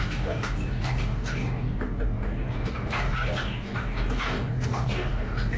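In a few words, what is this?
water splashing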